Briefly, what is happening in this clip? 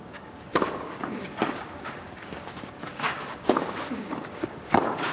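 A tennis rally on a clay court: a serve.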